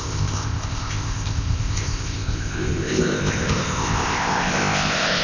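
A car passing on the street: engine and tyre noise building from about halfway through, loudest near the end.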